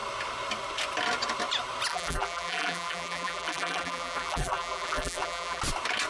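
A hammer striking the welded-in steel patch on a Peugeot Boxer's rear door: irregular sharp metal knocks about once a second, over a steady background hum.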